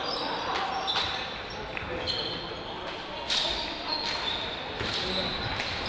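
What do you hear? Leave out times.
Indoor hockey play in a reverberant sports hall: irregular sharp clacks of sticks on the ball and ball against the wooden boards, short high squeaks of shoes on the court floor, and scattered voices calling out.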